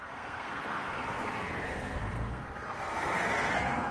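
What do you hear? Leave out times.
Road traffic.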